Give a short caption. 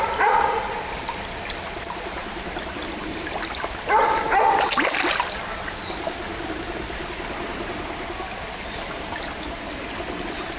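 Shallow stream water flowing steadily, with several short pitched sounds and a few clicks heard over it.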